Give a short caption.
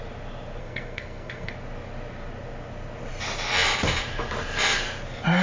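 A man breathing out hard through his nose.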